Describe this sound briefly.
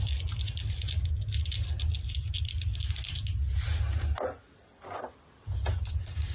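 Small metallic clicks and clinks of brass brazing-torch tips being handled and swapped, a single-flame tip taken off and a five-flame tip fitted, over a low steady hum.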